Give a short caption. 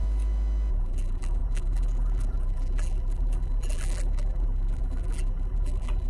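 Steel mason's trowel scraping and clicking against brick and quick-setting mortar.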